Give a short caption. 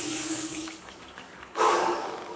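Bathroom sink faucet running steadily into the basin while water is splashed onto a face.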